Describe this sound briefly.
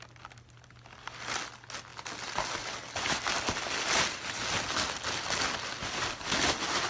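White wrapping paper crinkling as it is handled and unwrapped by hand.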